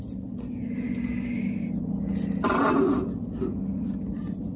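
Fingers rubbing and smoothing masking tape onto a bent metal pipe, a soft scraping, with one sudden knock about two and a half seconds in as the pipe is handled. A steady low hum runs underneath.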